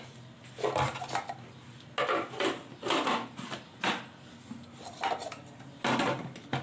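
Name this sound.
food chopper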